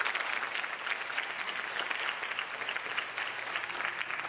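Audience applauding: many people clapping at once, dying away right at the end.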